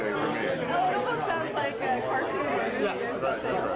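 Speech only: a man and a woman in conversation.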